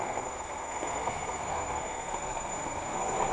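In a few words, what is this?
wind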